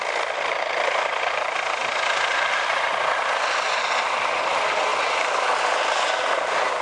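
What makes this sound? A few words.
helicopter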